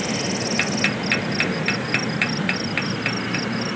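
Insects chirping: a steady, high, pulsing trill, joined about a second in by a regular series of sharp ticks, about four a second.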